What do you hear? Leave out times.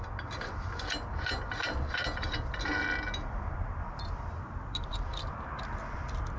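Metal clicks and clinks from a steel caster leg of a welding table being handled and set for height against the perforated steel table top, with a bolt drawn out of the leg's height-adjustment holes.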